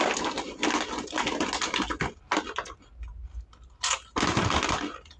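A plastic bag of kettle-cooked chips crinkling and rustling as it is handled, in fast crackly bursts with a short pause in the middle and a sharp rustle after it.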